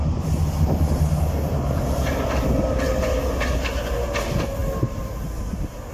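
Two coupled diesel locomotives running light along the track, their engines giving a steady low rumble. In the middle comes a run of sharp wheel clicks over rail joints with a faint thin whine, and the sound fades slightly toward the end as they move away.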